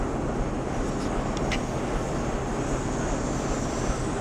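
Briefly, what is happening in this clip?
Steady mechanical drone of a standing electric passenger train's ventilation and cooling fans: a low hum under a high hiss, unchanging throughout.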